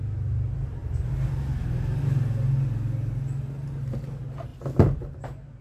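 A motor vehicle going by: a low engine rumble that swells and then fades. Near the end come two sharp knocks, the louder one about five seconds in.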